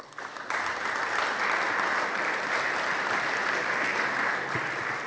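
Audience applauding: a few scattered claps at first, then full, steady applause from about half a second in.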